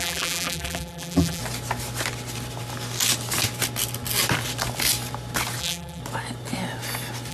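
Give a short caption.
Loose paper pieces being handled by hand: rustling, sliding and being pressed flat.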